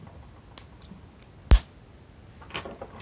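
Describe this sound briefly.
Plastic K'nex pieces being handled and pushed together: faint scattered clicks and short rattles.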